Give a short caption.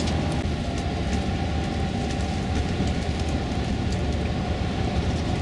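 Steady engine and road noise inside a Mercedes-Benz Travego coach cruising along a country road, with a faint steady whine over the low rumble.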